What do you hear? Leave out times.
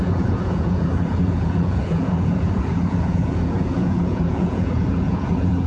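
223 series 1000 electric multiple unit running at high speed, heard from inside the driver's cab: a loud, steady, airplane-like drone of traction motors and wheels on rail.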